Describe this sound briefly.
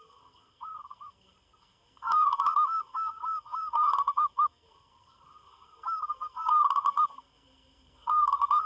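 Zebra dove (perkutut) singing.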